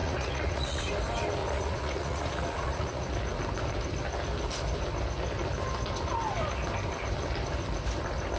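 Insects trilling: a steady high-pitched drone with a faint, evenly pulsing trill beneath it, over a low steady rumble.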